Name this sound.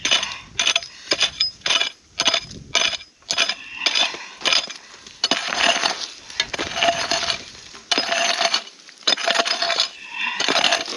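pick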